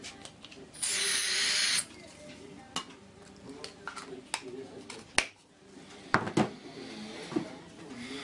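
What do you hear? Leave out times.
Butane gas squirted from a refill can into the tank of a Topex 44E106 mini gas torch: two loud hissing bursts.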